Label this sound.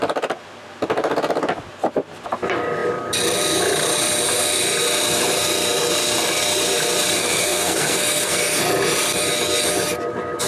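chisel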